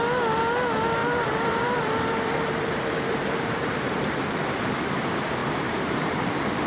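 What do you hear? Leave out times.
Steady rush of flowing water, an even hiss-like noise with no pauses.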